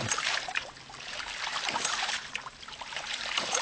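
1-inch hydraulic ram pump cycling with no air cushion in its pressure tank: each water-hammer hit is a sharp knock, three of them about every second and three-quarters, over a steady splash of running water. It is hitting hard because a crack in the pressure tank's cap has let the air out.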